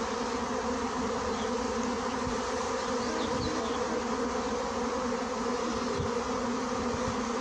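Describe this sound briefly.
Honeybee swarm clustered on a tree trunk, buzzing with a steady hum.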